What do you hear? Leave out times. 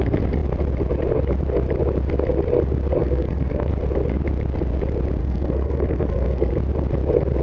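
Steady wind rush on the microphone of a bicycle-mounted camera while riding at race speed, mixed with the bicycle's tyres running over rough, cracked pavement.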